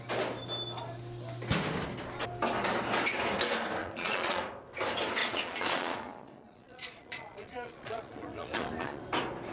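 Steel bison-handling chute and alley pens clanging and banging, with repeated metallic knocks and a loud bang about one and a half seconds in. A steady low hum stops abruptly at that bang.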